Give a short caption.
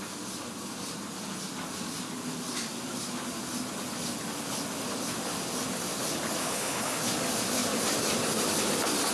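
Narrow-gauge C2-class steam locomotive working past close by, hauling small coaches.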